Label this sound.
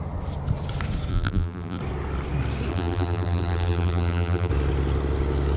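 outboard motor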